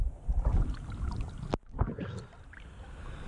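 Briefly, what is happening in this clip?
Muffled underwater sound from a camera held under river water: irregular low rumbling of moving water and handling, with a few sharp knocks and clicks against the camera.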